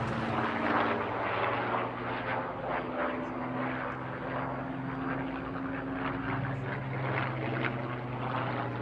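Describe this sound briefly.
Hawker Hurricane's Rolls-Royce Merlin V12 engine and propeller at high power through the takeoff and climb, a steady deep drone whose pitch shifts a few times.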